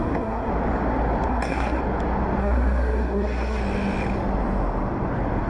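Steady roadside traffic rumble with wind on the microphone, and two sharp clicks about one and a half seconds in.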